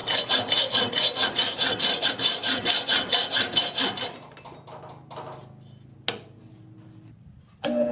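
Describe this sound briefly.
Hacksaw cutting through a steel leveler bolt held in a vise.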